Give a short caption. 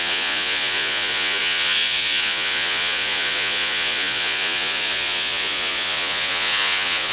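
Dry ice blaster nozzle jetting compressed air and dry ice pellets in a loud steady hiss as it strips chewing gum off a subway car's floor, with a few brief louder surges.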